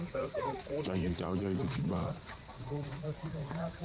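Insects droning steadily at one high pitch, with people talking in the background.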